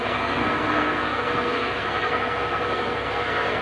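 Low, steady background noise with a faint hum: quiet classroom room tone.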